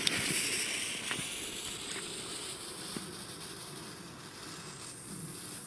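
Small Nico Irrlicht ground fountain firework hissing as it burns, throwing sparks. It catches right away and hisses loudest in the first second or so, then settles to a steady fizz with a few faint crackles.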